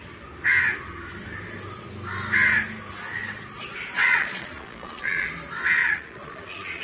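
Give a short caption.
Crow cawing repeatedly.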